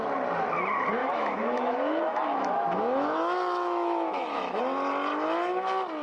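Porsche 911 rally car's air-cooled flat-six running hard at high revs. Its pitch rises and falls several times, dipping deeply about two and a half seconds in and again about four seconds in, over tyres skidding.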